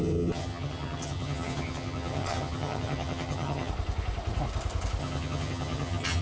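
A motor vehicle engine idling with a fast, even low throb. It cuts off abruptly near the end.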